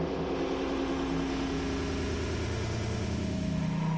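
A steady, low, engine-like drone held at one pitch, with a hiss over it.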